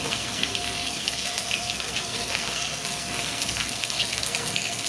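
Chopped tomatoes frying in hot oil with browned onions and garlic in a steel karahi: a steady sizzling hiss with many small crackles and spits.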